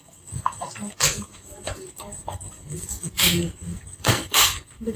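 Fingertip taps on a Samsung Galaxy J5 Pro (SM-J530) smartphone's touchscreen glass while keying numbers on the dialer: a few sharp clicks, a small one about a second in, a louder one about three and a half seconds in and two more in quick succession about a second later.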